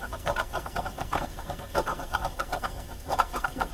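A red scratcher coin scraping the coating off a $30 Ultimate Millions scratch-off lottery ticket's prize spot in quick, rhythmic back-and-forth strokes, several a second.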